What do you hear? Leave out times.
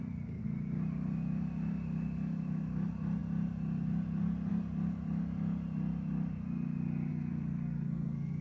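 Polaris Sportsman 850 ATV's twin-cylinder engine running hard in deep mud. It holds steady revs, steps its pitch a couple of times.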